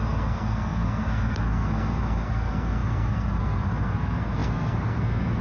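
Steady low engine rumble with an even hum, and two faint clicks.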